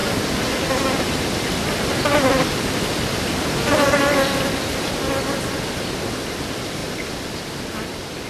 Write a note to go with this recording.
Recording in a small meadow and a fly became enamored with the mics. WLD 2013